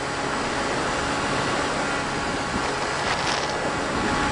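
RC model aircraft's motor and propeller running steadily in flight, heard through the onboard camera, with a loud rush of air over the airframe that swells briefly a little past the middle.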